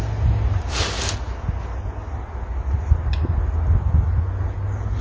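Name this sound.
handling noise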